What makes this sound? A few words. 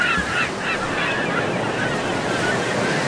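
gull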